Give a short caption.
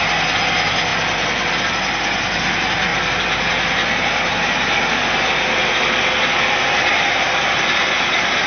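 Farm tractor engine running steadily at idle.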